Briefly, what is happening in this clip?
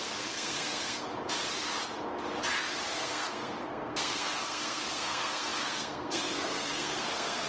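Gravity-feed air spray gun spraying db Skin sound-deadening coating.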